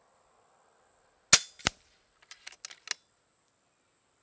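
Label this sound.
air rifle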